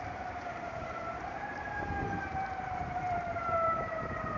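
Siren of a 2003 American LaFrance Eagle fire engine wailing while responding, its pitch gliding slowly down, rising briefly about halfway through, then falling again. A low rumble of street traffic runs underneath.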